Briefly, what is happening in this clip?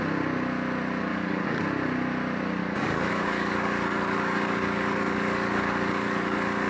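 Gas-engine pressure washer running steadily with the hiss of the spray from the wand.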